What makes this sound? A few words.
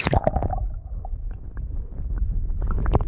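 gasping and water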